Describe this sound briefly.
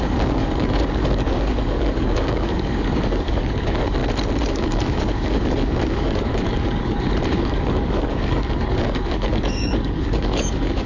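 Wind rushing over a road bike rider's camera microphone at riding speed.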